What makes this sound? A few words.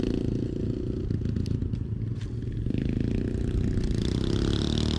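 ATV engine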